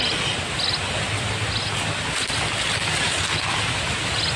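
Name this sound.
outdoor ambience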